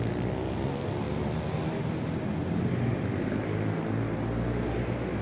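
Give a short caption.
Several small pit bike engines running at once as the riders lap the course, their overlapping buzz shifting up and down in pitch with the throttle, inside a large empty hall.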